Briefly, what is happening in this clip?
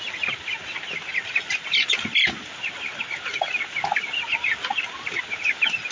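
A flock of 16-day-old broiler chicks peeping continuously, many short high calls overlapping.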